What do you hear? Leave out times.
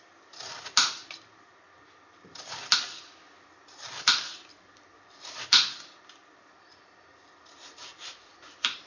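Kitchen knife slicing a peeled eggplant into rounds on a plastic cutting board.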